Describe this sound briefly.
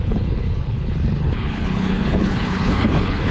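Strong wind buffeting the microphone.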